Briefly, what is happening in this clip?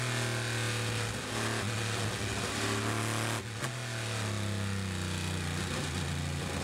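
Chevrolet Corvette C7.R's 5.5-litre V8 race engine heard from inside the cockpit.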